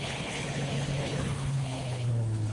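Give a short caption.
Twin-engine turboprop airliner passing low on takeoff.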